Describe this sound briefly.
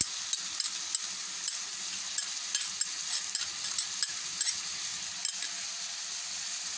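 Chicken pieces frying in oil in a pan, with fresh cream just spooned on top: a steady sizzle with scattered crackling pops.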